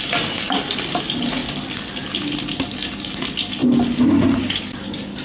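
Hot oil sizzling and crackling as whole koi fish (climbing perch) shallow-fry in a kadai, with a louder knock about three and a half seconds in.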